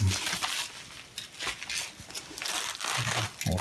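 Padded kraft-paper mailer being handled and opened, crinkling and rustling in short bursts near the start and again in the second half, with a quiet stretch in between.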